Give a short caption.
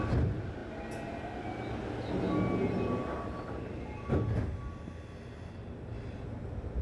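Keio 9000 series electric train running, with steady wheel and motor rumble, electric whines and a few sharp knocks from the track.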